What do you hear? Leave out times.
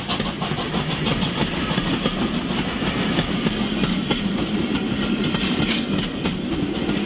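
OO gauge model train running along the track: a fast, even clicking of wheels over the rail joints over a steady low hum.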